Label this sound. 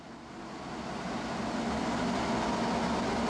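noise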